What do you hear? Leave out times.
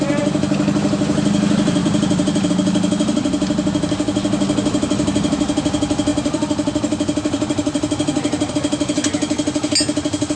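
An engine idling steadily with an even, unchanging hum, and a few light clicks now and then.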